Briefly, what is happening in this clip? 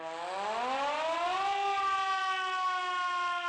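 Hand-cranked mechanical siren wailing loudly.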